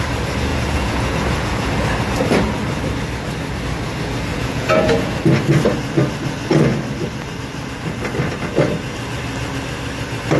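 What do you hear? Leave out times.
Scattered metal clinks and knocks as a tractor PTO driveshaft yoke is worked onto the splined input shaft of a rotary tiller gearbox.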